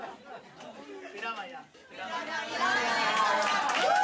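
Several people talking over one another in a group, getting louder in the second half.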